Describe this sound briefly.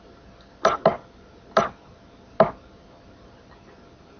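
Sharp clicks at the computer, eight in all and spaced unevenly.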